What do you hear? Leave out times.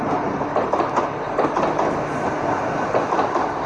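Great Western Railway Hitachi bi-mode intercity train passing close by on its underfloor diesel engines, with many sharp clicks of the wheels over rail joints and points.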